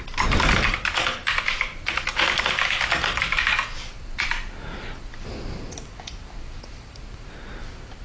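Typing on a computer keyboard: a quick run of keystrokes for about four seconds, then a few scattered clicks.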